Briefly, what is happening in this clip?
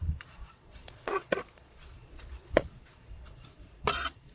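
Irregular clinks and knocks from hand tools and utensils during food preparation, about a dozen short strikes.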